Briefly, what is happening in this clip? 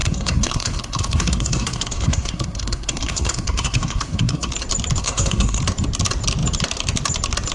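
Rapid, continuous key clatter from a backlit mechanical keyboard typed at speed-test pace, about 133 words a minute, with a few brief pauses.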